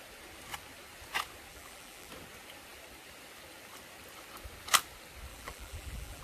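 Three short, sharp clicks over faint background noise; the last, about four and a half seconds in, is the loudest.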